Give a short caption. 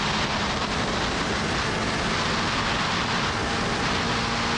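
Formula 750 race car engine running hard at speed, heard onboard over a rushing noise.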